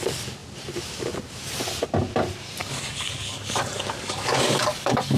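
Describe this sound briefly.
Scattered knocks and clatter of things being handled in a small room, like doors and drawers being opened and closed.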